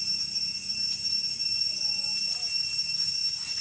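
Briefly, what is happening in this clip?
A steady, high-pitched insect drone of several constant tones.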